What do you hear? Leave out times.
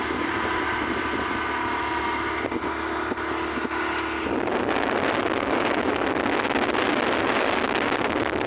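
Steady engine hum of a moving vehicle.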